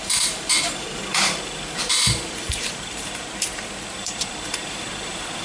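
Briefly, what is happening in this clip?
Light clicks and brief rustles of a smartphone display module being handled and turned over in the hands.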